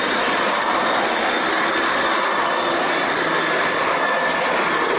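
Loud, steady rush of highway traffic heard from a moving vehicle: wind, tyre and engine noise with no sudden impacts.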